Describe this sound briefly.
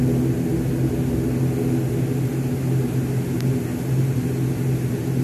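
Airliner engines running with a steady low hum and rumble, heard from inside the passenger cabin while the plane rolls along the runway.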